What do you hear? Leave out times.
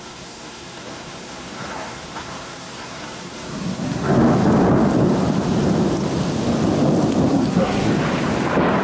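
Thunder rumbling over steady rain.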